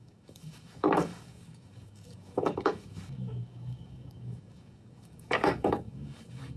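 Needle-nose pliers working a thin wire pin on a brass sheet brooch piece: a sharp click about a second in, a quick double click about two and a half seconds in and another double click about five and a half seconds in, with faint handling rustle between.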